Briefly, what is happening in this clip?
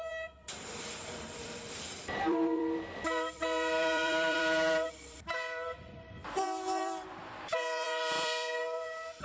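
Diesel locomotive air horns sounding a series of blasts, each a chord of several steady notes, with the horns changing abruptly from one blast to the next.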